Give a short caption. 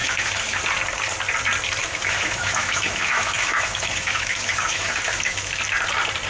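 Spice-braised chicken pieces deep-frying in hot oil in an aluminium wok: a steady, dense crackling sizzle, with a spatula stirring.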